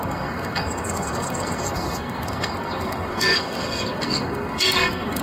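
A metal spoon clinks twice against a stainless steel mixing bowl, about a second and a half apart, ringing briefly each time, as spoonfuls of butter are knocked off into the flour.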